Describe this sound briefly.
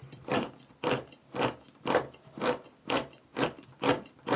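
Hand-held manual can opener with a turning key cutting around the rim of a tin can lid.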